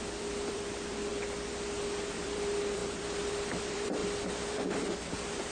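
A steady hum, then a quick cluster of small clicks and knocks about three and a half to four and a half seconds in as the dishwasher's door panel is handled and lifted.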